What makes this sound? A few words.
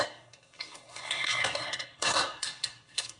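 tongs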